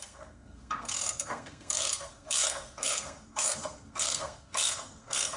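Ratchet wrench tightening an M8 bolt with a split washer: about eight back-and-forth strokes, nearly two a second, each a short burst of ratchet clicks.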